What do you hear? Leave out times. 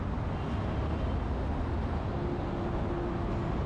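Continuous road traffic noise from cars, vans and buses, with a steady low engine hum and a few short higher-pitched tones now and then.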